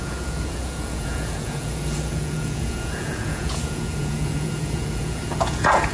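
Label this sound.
room tone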